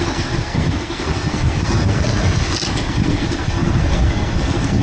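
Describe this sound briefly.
UTB Universal 650M tractor's four-cylinder diesel engine idling steadily.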